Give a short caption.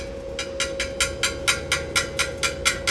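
Stick welding with a 2.5 mm electrode on an ANDELI MIG-250ME inverter welder in MMA mode.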